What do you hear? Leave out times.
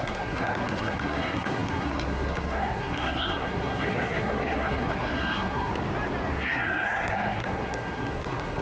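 Cricket players' voices calling out across the field in short scattered shouts, too distant to make out words.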